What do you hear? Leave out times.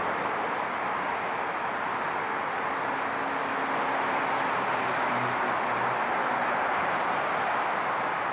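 Four rear-mounted Soloviev D-30KU turbofans of an Ilyushin Il-62M airliner as it climbs away.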